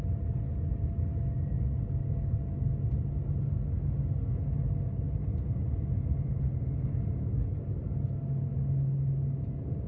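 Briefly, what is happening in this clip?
Inside the cabin of a Boeing 787-9 climbing out after takeoff: the steady low roar of its GEnx-1B engines and the rushing air.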